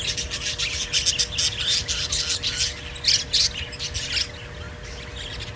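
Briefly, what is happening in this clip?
A flock of budgerigars chattering.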